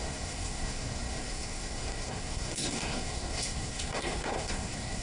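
Sharp metal clicks and clinks from a hand tool tightening the arm's fastener on a Bridgeport 8F milling-machine power feed. There is one loud click a little under three seconds in, and a few lighter ones over the next two seconds.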